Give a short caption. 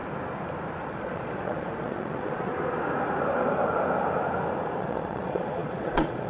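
Sewer inspection camera and its push cable being pulled back through the pipe.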